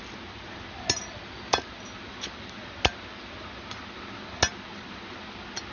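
Heavy cleaver chopping through goat-head bone on a wooden chopping block: sharp, irregularly spaced strikes, about four loud ones and a couple of fainter ones.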